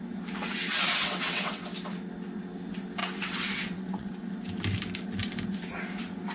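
A serving spoon and fingers scraping and tapping roasted root vegetables onto a dinner plate: a few soft scrapes, over a steady low hum.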